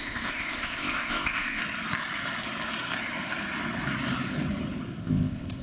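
Audience applauding in a large hall, fading away near the end.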